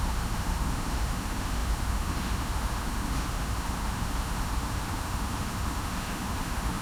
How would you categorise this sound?
Soundscapes > Nature